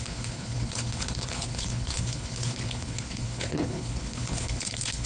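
Scissors snipping open a foil blind-bag packet, the foil crinkling and crackling as it is handled, with one louder knock about three and a half seconds in.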